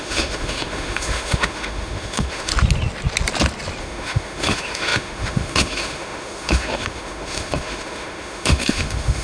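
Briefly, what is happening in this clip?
A small garden hand tool chopping and scraping into gritty soil to fill in a planting hole.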